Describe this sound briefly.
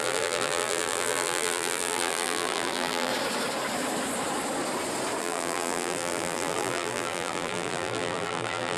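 Steam-hauled passenger train passing close by, the coaches rolling past with the clickety-clack of wheels over rail joints.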